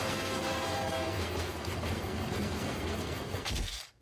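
Train passing: a loud, steady rumble and rattle of rail cars with a held tone in the first second or so, ending in a heavy thump near the end.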